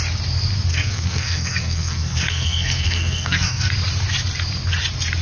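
Forest ambience: a steady high-pitched insect drone over a low rumble, with irregular light crackles and a short high note about two and a half seconds in.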